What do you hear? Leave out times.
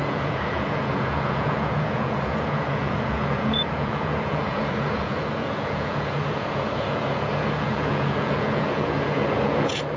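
Steady distant engine drone: a low hum under a wide rush of noise.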